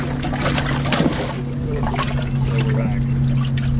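Water splashing and sloshing in a bass boat's livewell as a hand reaches in after a fish, loudest in the first second or so, over a steady low hum.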